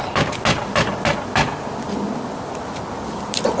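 Knuckles knocking on a front door: a run of about six sharp knocks, roughly three a second, over the first second and a half, then a pause and two more knocks near the end.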